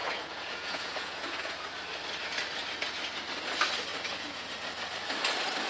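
Freight train cars rolling past, with the steady rumble of steel wheels on rail and a few sharp clicks over the rail joints. Near the end it grows louder as a Norfolk Southern diesel locomotive in the train's consist comes by.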